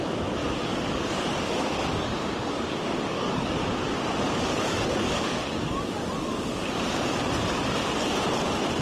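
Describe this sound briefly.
Ocean surf breaking and washing onto the beach in a steady rush that swells and ebbs.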